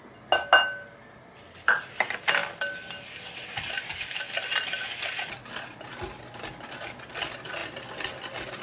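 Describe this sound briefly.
Kitchen utensil sounds: scattered clinks and knocks of a spatula pressing grated carrot in a plastic container.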